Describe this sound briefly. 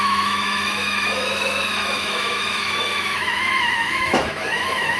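Electric spin scrubber running, its pad turning against wet tile.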